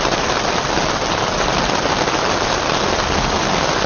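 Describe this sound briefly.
Heavy rain falling steadily in a mountain thunderstorm.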